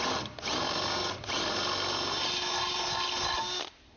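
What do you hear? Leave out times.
Cordless drill with a half-inch bit boring through the steel frame rail to enlarge factory holes: a few short trigger pulses.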